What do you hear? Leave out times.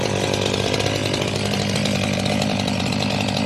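Stihl MS 500i fuel-injected two-stroke chainsaw running at high throttle while cutting through tree stumps, its engine pitch dipping and recovering in a series of swells as the chain loads up in the wood, with a steady buzz between.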